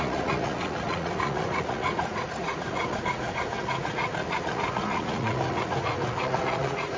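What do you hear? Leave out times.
Olde English Bulldog panting heavily and steadily in a fast, even rhythm, over the car's engine and road noise, which carries a few slow rising tones.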